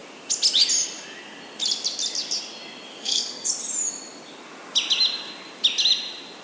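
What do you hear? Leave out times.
Birds calling.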